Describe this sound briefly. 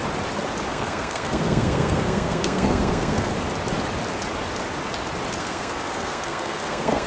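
Steady rain hissing on hard surfaces, with several sudden low rumbles rising over it.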